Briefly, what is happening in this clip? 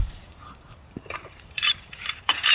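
Handling sounds of small objects: scattered clicks and clinks.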